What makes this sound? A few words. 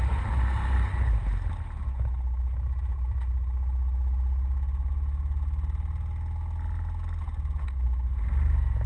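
ATV engine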